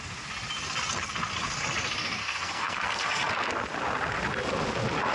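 Rushing noise of a river in flood beside a bridge, mixed with traffic passing on the bridge. It grows louder about two and a half seconds in.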